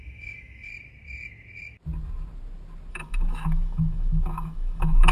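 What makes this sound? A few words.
cricket, bicycle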